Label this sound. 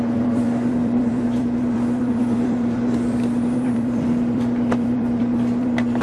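hum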